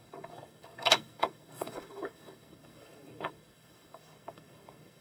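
Replacement bobbin case being fitted into a sewing machine's hook race: a run of light plastic-on-metal clicks and taps, the loudest about a second in, then a few fainter ticks as it settles.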